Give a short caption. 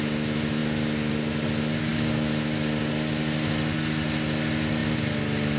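The McLaren MP4/2B's TAG-Porsche 1.5-litre turbocharged V6 idles steadily in a stationary car.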